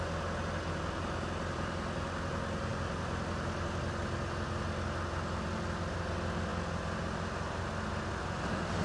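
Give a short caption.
John Deere 2750 tractor's diesel engine idling steadily.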